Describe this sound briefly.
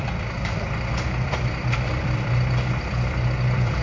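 Scrap lorry's engine running steadily to work its hydraulic loader crane, with scrap metal clanking and banging now and then.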